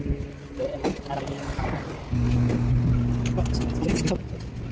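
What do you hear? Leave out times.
Mason's trowel knocking and scraping on bricks and mortar in irregular sharp taps, with voices and a running motor vehicle in the background.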